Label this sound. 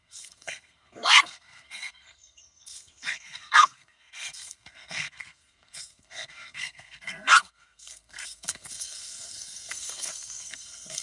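dog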